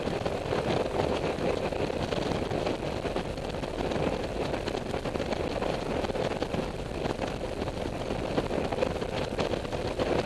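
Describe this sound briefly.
Honda Silver Wing maxi-scooter riding at a steady cruising speed: engine running evenly under wind and tyre noise, with a steady hum held throughout.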